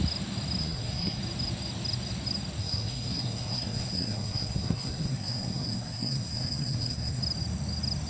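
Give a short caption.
Insects trilling in the grass, a steady high pulsing chirp, over a low wind rumble.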